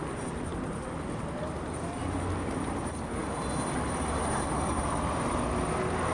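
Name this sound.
traffic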